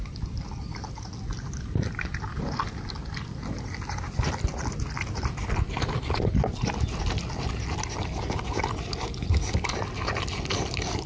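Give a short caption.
A dog chewing and eating rice from a plastic basin, with irregular sharp clicks and knocks throughout.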